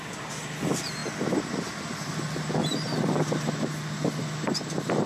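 Ferry engine running with a steady low hum, heard on the open deck, with wind buffeting the microphone in irregular gusts throughout.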